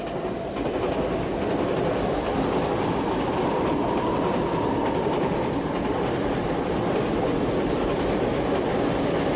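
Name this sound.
train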